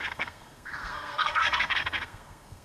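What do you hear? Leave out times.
Wild turkey gobbling over and over.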